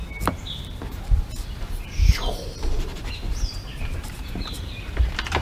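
Small birds chirping, short high falling calls heard several times, over low bumps and knocks from the drone-mounted camera being handled and carried. The loudest bump comes about two seconds in.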